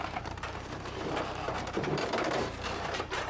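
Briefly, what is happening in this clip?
Recorded car destruction: a car body being dragged and shoved by a forklift against concrete K-rail barriers, with metal scraping, creaking and crunching over a steady low hum of the forklift's engine.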